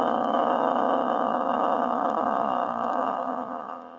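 A woman with Parkinson disease, before voice treatment, holds the vowel 'ah' on one deep breath for as long as she can. The voice is steady but rough and noisy, with no clear, clean pitch, and it fades out near the end as her breath runs out.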